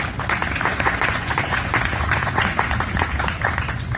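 Small audience clapping: scattered, irregular handclaps that thin out near the end.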